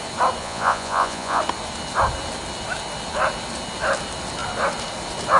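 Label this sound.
animal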